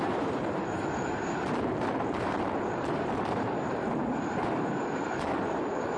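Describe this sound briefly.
Large gas and propane fire burning with a steady loud roar, broken by scattered sharp pops and crackles.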